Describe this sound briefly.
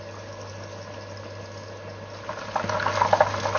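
Turmeric-battered chicken breast shallow-frying in hot oil in a nonstick pan.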